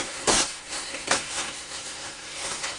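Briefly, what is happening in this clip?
Clear plastic protective film crinkling and crackling in irregular sharp rustles as it is peeled and pulled off a new shower pan.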